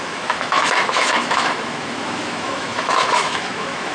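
Small cardboard box being handled and opened by hand: short papery scrapes and rustles, a cluster of them about half a second in and two more near the end.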